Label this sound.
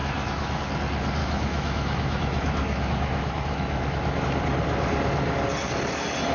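diesel locomotive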